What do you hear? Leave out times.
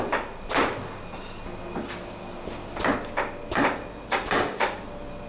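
Kitchen knife slicing through eggplants and knocking on a cutting board.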